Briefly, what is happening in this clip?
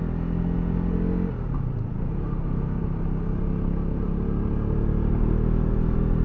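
Motorcycle engine running under way, with wind and road rumble. Its pitch climbs and falls back several times as the bike speeds up and slows.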